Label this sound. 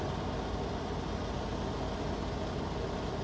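aircraft engine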